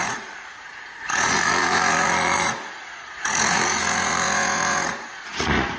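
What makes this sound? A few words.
demolition hammer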